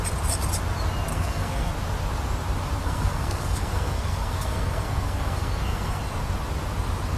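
Steady riverbank ambience: a constant low rumble with a hiss over it, a few short clicks about half a second in, and faint bird chirps.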